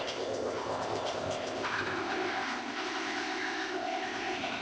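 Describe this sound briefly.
Sports car engines revving and accelerating hard, spliced together from several clips.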